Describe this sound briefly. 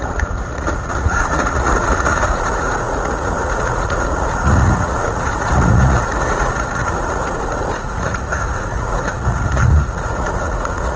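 The rig pulled by a team of Siberian huskies rumbles and rattles steadily over a dirt forest track.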